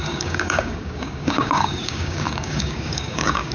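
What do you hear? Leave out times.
Slate pencils being bitten and chewed right at the microphone.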